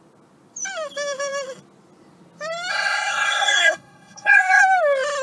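A dog giving three long, high-pitched whining howls. The middle one is the longest and holds its pitch; the last one slides down in pitch.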